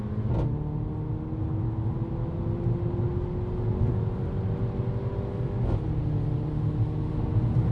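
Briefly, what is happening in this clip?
The turbocharged 2.0-litre four-cylinder of a Mercedes-AMG A45 Edition 1, heard from inside the cabin. After a few rising and falling revs it accelerates hard at full throttle, its pitch climbing through the gears of the seven-speed AMG SpeedShift dual-clutch gearbox, with a short crack and a drop in pitch at each upshift.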